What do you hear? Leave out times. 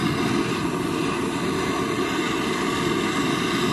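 Gas brazing torch burning steadily with a continuous rushing hiss as its flame heats a copper pipe joint on the refrigerator compressor lines.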